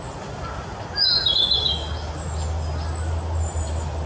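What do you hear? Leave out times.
A young male narcissus flycatcher singing: phrases of quick high notes.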